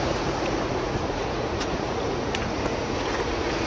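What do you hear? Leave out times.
Steady outdoor hiss of wind on a handheld phone's microphone, with a few faint, scattered clicks.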